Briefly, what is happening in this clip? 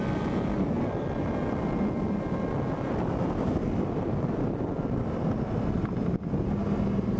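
Motorcycle engine accelerating.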